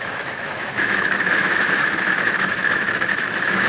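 Rain and hail drumming on the roof of a fifth-wheel RV, a dense steady patter of small hits that gets louder about a second in.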